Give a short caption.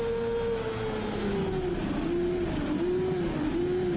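Kawasaki ZX-6R inline-four race engine running flat out at high revs, with wind rush.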